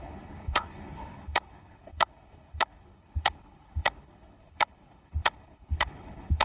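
Computer mouse clicking: about a dozen short, sharp clicks at an even pace of somewhat under two a second.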